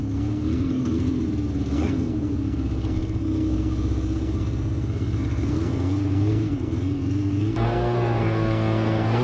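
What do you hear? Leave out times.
Yamaha VK 540 snowmobile two-stroke engines running and revving, the pitch rising and falling.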